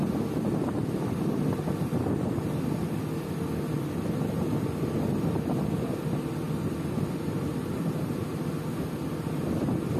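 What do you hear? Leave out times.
Heavy diesel machinery running steadily.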